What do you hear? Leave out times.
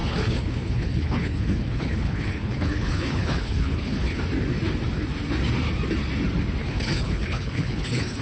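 Freight train cars rolling slowly along the track: a steady low rumble with a few sharp clicks.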